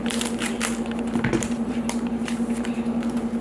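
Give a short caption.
Scissors snipping open the foil wrapper of a trading-card pack held in a gloved hand, with crinkling of the foil.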